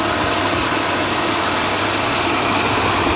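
Sta-Rite IntelliPro variable-speed pool pump running steadily at its 3450 RPM filter speed, with air-laden water churning in the strainer basket as it primes.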